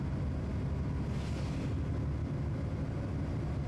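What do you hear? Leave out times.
Orion VII third-generation CNG transit bus heard from inside the cabin while under way: a steady low engine and road drone.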